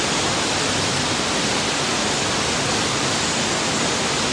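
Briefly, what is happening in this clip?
Steady, even rushing noise.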